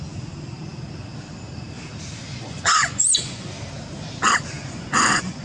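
A crow cawing: three short, harsh caws in the second half, each under half a second, over a steady low outdoor background.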